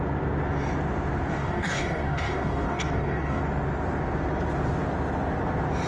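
Steady road and engine noise inside a car's cabin while it drives along a highway bridge. About one and a half seconds in, someone in the car gives a short cough, followed by a few fainter brief sounds.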